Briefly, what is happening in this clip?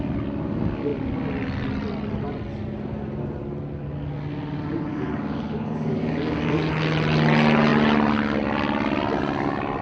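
De Havilland Tiger Moth biplane's four-cylinder Gipsy Major engine and propeller running through an aerobatic sequence.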